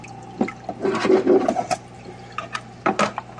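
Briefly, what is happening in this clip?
Tidal 75 hang-on-back aquarium filter running with a steady hum and water trickling from its outflow, broken by irregular sharp drips, splashes and plastic knocks, a handful of them loud, as the filter box and media are handled.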